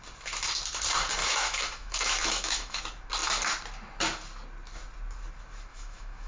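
Trading card pack wrapper crinkling and tearing in several loud bursts as it is ripped open and the stack of cards is pulled out, then faint rustling as the cards are handled.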